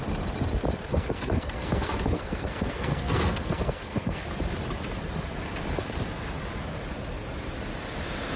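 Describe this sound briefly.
Vehicle driving over a rough, wet dirt road, heard from inside the cab: a steady low rumble with frequent irregular knocks and clunks as it goes over bumps.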